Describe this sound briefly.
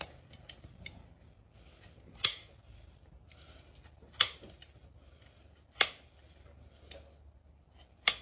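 Hoof nippers snipping through a horse's hoof wall while it is trimmed.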